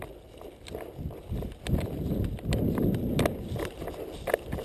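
Hurried footsteps and rustling as someone moves through tall dry grass, with irregular thuds and scattered sharp clicks.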